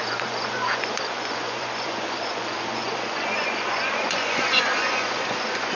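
Insects calling steadily, a high pulsing buzz, with a few sharp clicks scattered through and faint distant voices in the second half.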